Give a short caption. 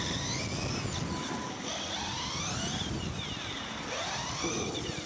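Team Associated B74.1 1/10 electric off-road buggy heard from on board: its motor and drivetrain whine rises and falls in pitch over and over as it accelerates and slows through the corners, over a steady rush of tyre and chassis noise on the carpet track.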